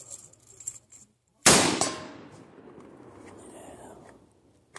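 A single AR-15 rifle shot: one sharp crack about one and a half seconds in, followed by a long echo that fades over a couple of seconds.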